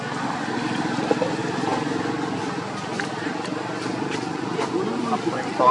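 Indistinct voices of people talking at a distance over a steady outdoor background, with a nearer voice starting just before the end.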